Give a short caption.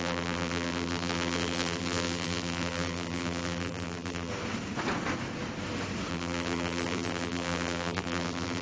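Volvo EC450 hydraulic excavator's diesel engine running steadily under load as it digs and swings, with a steady whine over the rumble.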